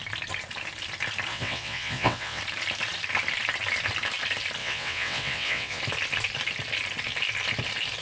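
Tofu blocks frying in hot oil in a pan, a steady sizzle and crackle as water from the tofu spatters in the oil. A few sharp clicks as the pieces are turned with chopsticks against the pan.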